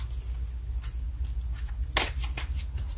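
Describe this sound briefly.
Tarot cards being shuffled.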